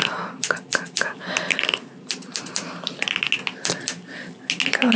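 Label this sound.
spray bottle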